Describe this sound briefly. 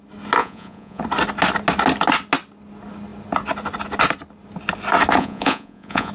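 Kitchen knife cutting a raw sweet potato on a wooden board: irregular knocks and scrapes in clusters as the blade slices through and strikes the wood. A faint steady hum lies underneath.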